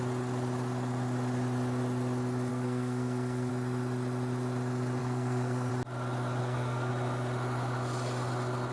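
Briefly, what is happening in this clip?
Steady drone of a turboprop airliner's engines and propellers heard from inside the passenger cabin.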